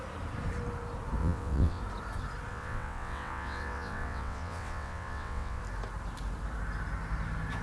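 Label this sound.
bird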